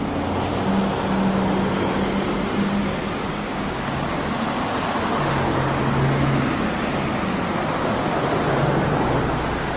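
Motor vehicle engines running, with a low engine drone that comes and goes and changes pitch now and then over a steady rumble.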